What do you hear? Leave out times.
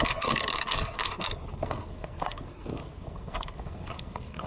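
Footsteps crunching on gravelly dirt with gear rattling.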